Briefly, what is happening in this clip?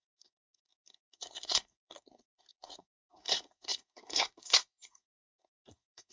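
Foil trading-card pack wrapper crinkling and tearing open in the hands.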